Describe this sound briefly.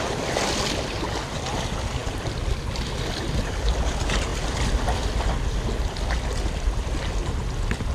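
Sea waves washing against shoreline rocks.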